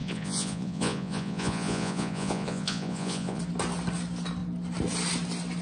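Hands handling a cardboard phone box and pulling out a paper insert: scattered light taps, clicks and rustles over a steady low hum.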